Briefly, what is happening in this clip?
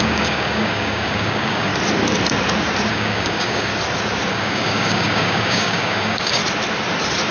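A small piece of cardboard being cut with a folding multi-tool's blade, with faint scraping and a few sharp clicks.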